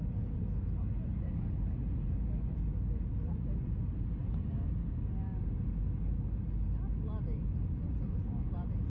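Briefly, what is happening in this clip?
Steady, loud cabin noise inside an Airbus A319 airliner on approach: a constant low engine and airflow rumble. Indistinct voices of people talking sound faintly over it now and then.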